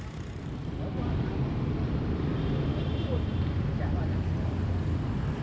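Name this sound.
motorbike traffic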